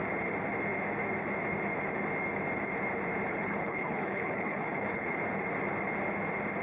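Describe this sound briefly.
Cabin noise inside a Boeing 777-200 taxiing, its GE90 jet engines running at idle: a steady high whine over an even rushing hiss and low hum.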